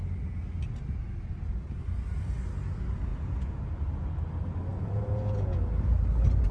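Car interior while driving through city traffic: a steady low rumble of engine and road noise, swelling louder about six seconds in.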